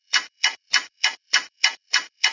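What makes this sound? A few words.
clock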